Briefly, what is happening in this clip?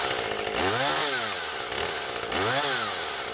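Small Hitachi top-handle two-stroke chainsaw engine running and being revved in repeated quick throttle blips, its pitch shooting up and dropping back each time.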